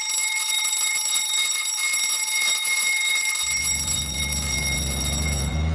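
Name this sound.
alarm clock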